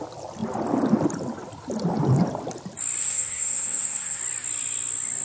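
Irregular low, noisy swells for about three seconds, then abruptly a steady high-pitched insect trill from crickets.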